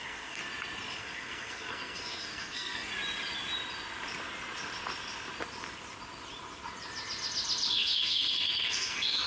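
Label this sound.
bird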